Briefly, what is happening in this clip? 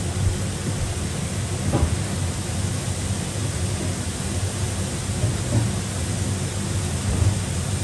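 Mushrooms frying in a pan over a gas flame: a steady sizzling hiss with a few faint crackles.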